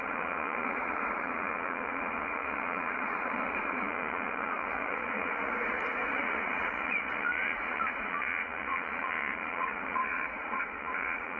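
Shortwave band noise, a steady hiss from a Yaesu FTdx10 receiver in upper sideband as it is tuned, with faint whistles of carriers sliding past. From about six and a half seconds in, a Link 11 NATO data signal comes in as a choppy multitone warble in short repeated bursts.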